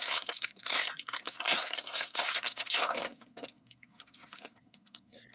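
Clear plastic packaging crinkling and rustling in the hands in a run of short bursts for about four seconds, then a few faint light ticks. A faint steady hum sits underneath.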